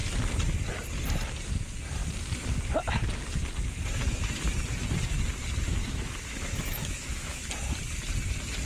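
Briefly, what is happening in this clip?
Wind buffeting an action camera's microphone during a fast mountain-bike descent, with the tyres rolling over a packed dirt trail and a few knocks from the bike.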